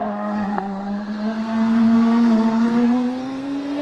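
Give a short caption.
Hillclimb sports prototype race car's engine at full throttle.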